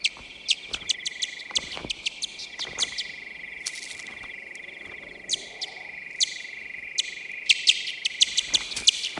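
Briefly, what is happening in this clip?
Big brown bat echolocation calls, brought down into hearing range, heard as a string of short chirps at uneven intervals over a steady high tone.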